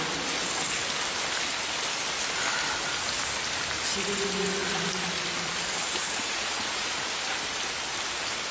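Steady rain falling and pattering on surfaces, with a brief low droning tone about halfway through.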